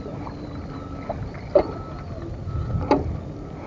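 Wind buffeting the microphone in a steady low rumble, with two short clicks, one about halfway through and another a second or so later.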